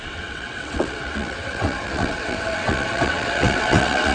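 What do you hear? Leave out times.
A JR East E233 series electric commuter train pulling out past the platform, its wheels clacking over the rail joints faster and faster as it gathers speed, with the electric motor whine growing. The sound grows steadily louder as the cars pass.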